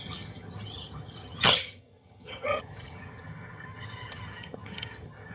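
A single sharp gunshot from a scoped hunting gun about one and a half seconds in, the loudest sound, with a brief ring after it. A short rising call follows about a second later, over faint scattered bird chirps.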